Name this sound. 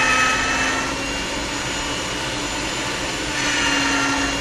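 electric motor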